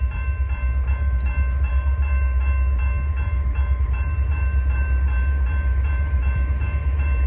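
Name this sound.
crossing bell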